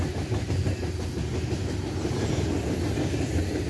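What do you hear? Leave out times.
CSX coal hopper cars rolling past close by: a steady loud rumble of steel wheels on rail, with the clickety-clack of wheels clattering over the track.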